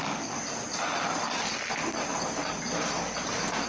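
Children's bicycle with training wheels rolling and rattling over a concrete floor, in uneven surges, with one sharp click about halfway through.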